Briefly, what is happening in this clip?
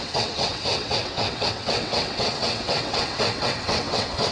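USA Transportation Corps S160 2-8-0 steam locomotive working a passenger train towards the listener, its exhaust beating in a fast, even rhythm over a constant hiss of steam, growing steadily louder as it approaches.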